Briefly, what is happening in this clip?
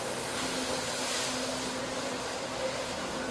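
Jet ski engine running steadily at high revs, driving water up the hose to a flyboard, with the hiss and spray of the water jets.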